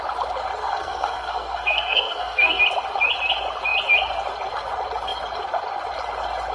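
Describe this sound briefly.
Steady rush of a flowing stream, with short runs of four or five quick high chirps repeating several times.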